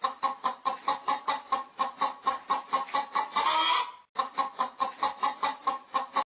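Domestic hen clucking rapidly, about four clucks a second, with one longer drawn-out call about three seconds in, while laying an egg. The clucking cuts off abruptly near the end.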